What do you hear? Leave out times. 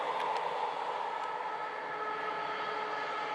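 Electric train passing on the line, a steady rush of wheels on rail.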